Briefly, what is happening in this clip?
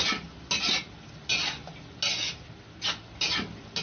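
A spatula scraping and tossing sautéing vegetables in a wok, over a low sizzle.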